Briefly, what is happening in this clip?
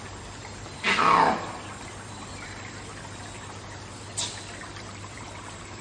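Monkey screams over a steady rainforest background hiss.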